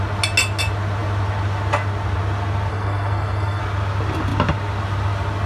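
A metal spoon clinking against a cooking pot of stew, then a glass pot lid set down onto the pot with a couple of clinks about four seconds in, over a steady low hum.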